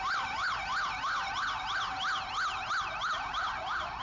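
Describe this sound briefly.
Loud fire truck and ambulance sirens passing.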